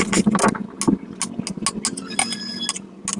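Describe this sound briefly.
A metal table knife and a ceramic plate clinking and scraping as whipped cream is smoothed onto a cake's sides and the plate is turned, in many sharp light clicks.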